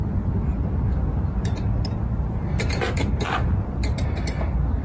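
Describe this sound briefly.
Sporadic light clicks and taps of hand tools and small metal parts being handled while studs are fitted on a small engine's carburetor, with a few sharper clicks scattered through, over a faint low hum.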